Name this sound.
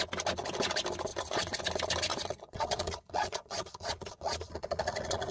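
router plane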